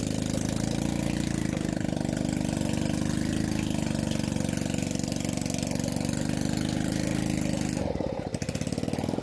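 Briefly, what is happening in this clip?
A small engine running steadily at a low, even pitch.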